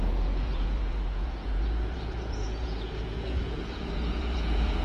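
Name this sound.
vehicle engine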